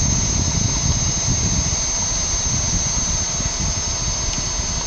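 A steady high-pitched whine, with a sharp click at the very start and low, irregular bumps as the engraved metal plate is handled.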